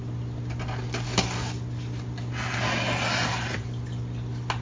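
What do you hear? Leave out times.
Packing tape being peeled off the top of a cardboard shipping box.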